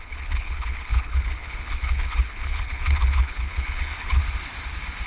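Mountain bike rolling fast down a loose rocky gravel track. Wind buffets the action camera's microphone, tyres and frame rattle over the stones, and there is one sharp knock about three seconds in.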